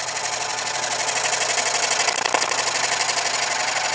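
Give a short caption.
Early-1930s Dunlop cast-iron scroll saw, belt-driven by a separate electric motor, running with a fast, steady chatter of the reciprocating blade as it cuts a strip of wood, over a steady motor hum.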